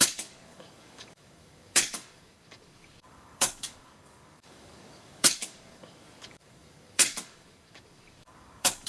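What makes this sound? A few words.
rifle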